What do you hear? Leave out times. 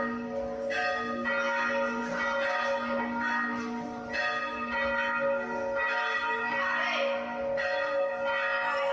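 Church bells rung by hand with pull ropes, struck again and again so that their tones overlap and ring on in a continuous peal.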